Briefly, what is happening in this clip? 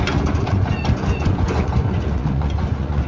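Công nông farm truck's single-cylinder diesel engine running under load as the truck drives across a field.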